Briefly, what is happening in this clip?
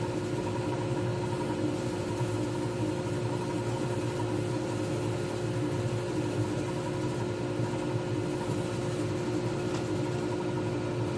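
Lathe running steadily, spinning a resin pen blank while a sanding pad is held against it; a constant motor hum with a few steady tones that doesn't change.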